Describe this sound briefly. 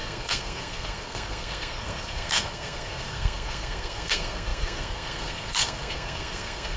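Magnetic contactor and 12 V relay clicking in and out as a float switch is tipped up and down.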